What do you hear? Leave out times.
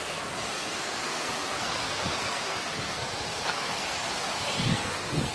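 Rushing water of a creek and small cascade: a steady, even hiss.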